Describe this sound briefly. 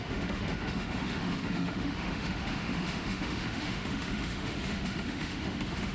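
A diesel-hauled passenger train running past on the adjacent track.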